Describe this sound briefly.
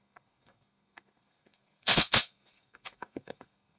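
Small bristle brush scrubbing the grime from a phone's bottom speaker grille, a close, scratchy rasping in bursts.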